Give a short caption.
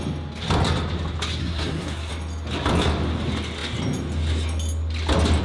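Mechanical stamping press punching steel parts from sheet strip.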